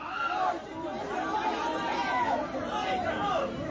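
Several people's voices overlapping at once, a busy chatter of talking or singing voices.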